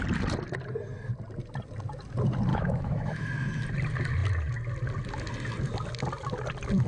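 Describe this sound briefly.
A scuba diver's regulator breathing, heard underwater.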